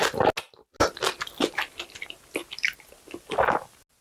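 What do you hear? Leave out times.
A person slurping spicy noodles and chewing them close to the microphone.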